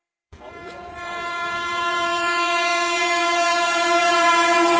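Train horn sounding one long steady note that grows louder as the train approaches, dipping slightly in pitch at the very end.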